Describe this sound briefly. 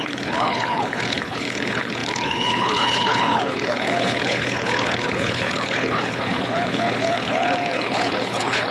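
P-51 Mustang racer Strega taxiing, its Rolls-Royce Merlin V-12 running at low power as a steady hum, with crowd voices and a few high whistles over it.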